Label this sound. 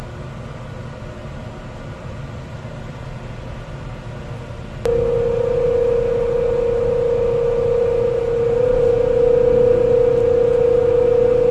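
winch motor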